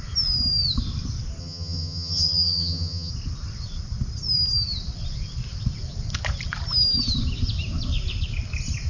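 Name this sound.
bird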